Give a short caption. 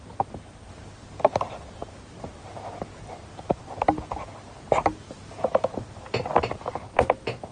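Lock pick and tension wrench working in an American 1100 padlock: sparse light clicks and short scratches of metal on metal.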